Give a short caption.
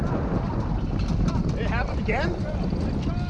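Wind buffeting the microphone and water rushing past the hull of a heeled sailboat under way, a steady loud noise throughout.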